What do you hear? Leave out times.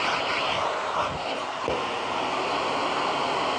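Dyson vacuum cleaner sucking small bits of debris out of a shaggy rug.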